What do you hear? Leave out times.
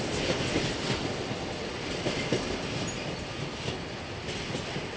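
Container-laden freight wagons rolling past with a steady rumble of wheels on rail.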